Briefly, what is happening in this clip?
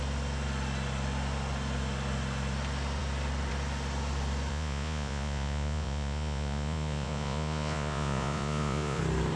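Kubota BX23S compact tractor's three-cylinder diesel engine running steadily with a low, even hum, as the machine works the backhoe.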